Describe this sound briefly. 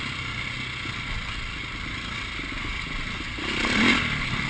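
Off-road motorcycle engine heard from on board the bike, running along a trail with repeated short bursts of throttle where the pitch rises, about five in all.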